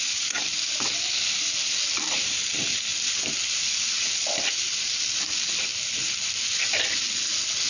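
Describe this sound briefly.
Green-chilli and onion paste sizzling and roasting in ghee in a frying pan, stirred with a metal spatula that scrapes and taps the pan at irregular moments.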